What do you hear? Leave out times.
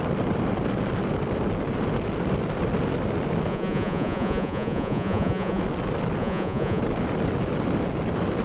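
Steady wind rush over the microphone mixed with the running engine of a motorcycle cruising along a road.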